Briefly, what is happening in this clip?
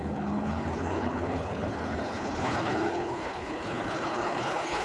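Drag cars, a Dodge Challenger SRT Demon with its supercharged Hemi V8 and a donk, running on the line with the engine note climbing.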